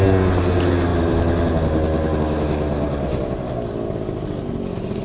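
Aprilia SR50 scooter's 50 cc two-stroke single-cylinder engine running, its revs and loudness falling steadily as the scooter slows down.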